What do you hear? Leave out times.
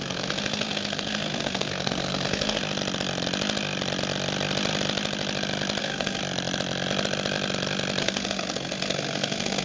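Husqvarna 562 XP chainsaw's two-stroke engine idling steadily, its pitch barely wavering.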